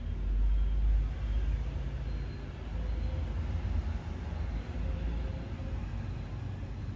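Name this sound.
road traffic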